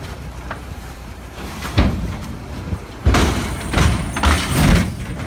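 A raised end-dump trailer full of boulders toppling over onto its side: a low rumble of the truck, a sharp bang about two seconds in, then a heavy crash of steel and rock with several loud impacts.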